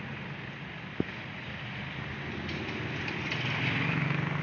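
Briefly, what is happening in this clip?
Street traffic.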